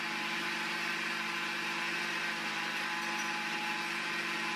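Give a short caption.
A few knocks and clicks.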